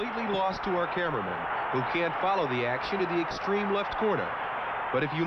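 A man talking over a steady noisy background; no other sound stands out.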